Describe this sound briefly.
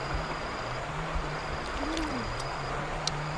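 Steady rush of a fast-flowing river.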